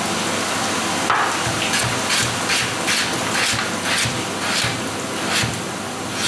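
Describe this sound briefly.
Kitchen knife slicing a raw potato into rounds on a plastic cutting board.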